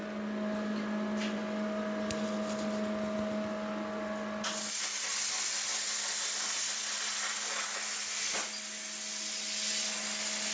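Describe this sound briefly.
ArcDroid CNC plasma cutter cutting 16-gauge sheet steel at 30 amps. A steady hum comes first.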